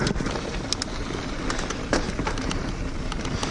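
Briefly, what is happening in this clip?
Wind buffeting the action camera's microphone over the rolling noise of mountain bike tyres on a dirt trail, with frequent clicks and rattles from the bike as it rides over bumps.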